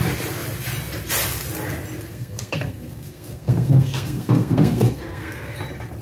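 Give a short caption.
A cooking utensil stirring simmering paksiw in a stainless steel wok, scraping and clinking against the metal.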